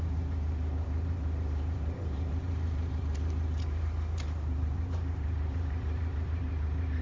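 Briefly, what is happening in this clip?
Engine idling steadily with a deep, even hum.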